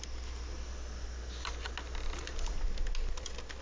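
Computer keyboard keys tapped in an irregular run of sharp clicks starting about one and a half seconds in, over a low steady hum.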